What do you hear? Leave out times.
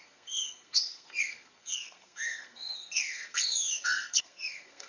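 Green-winged saltator (trinca-ferro) singing: a fast, unbroken run of loud, clear whistled notes, many sliding sharply downward.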